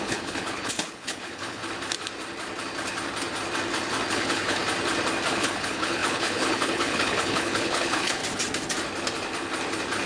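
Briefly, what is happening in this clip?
Antique hand-cranked double-carriage mechanical calculator being cranked quickly and continuously for repeated-addition multiplication, giving a steady rattling clatter of gears and carriage.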